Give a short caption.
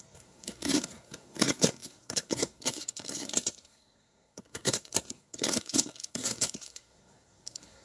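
Dried corn kernels being rubbed and twisted off the cob by hand.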